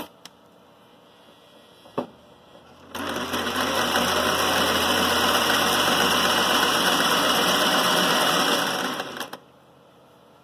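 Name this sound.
sewing machine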